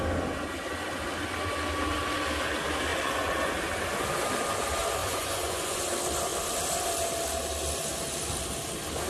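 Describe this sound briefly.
Rice combine harvesters running as they cut standing rice: a steady engine and machinery hum with a strong low drone.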